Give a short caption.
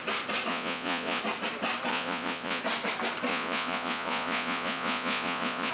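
Steam road locomotive running along a paved road.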